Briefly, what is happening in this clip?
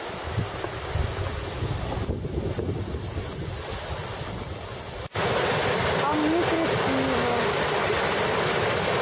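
The Caledonia waterfall, a small mountain waterfall, rushing loudly and steadily.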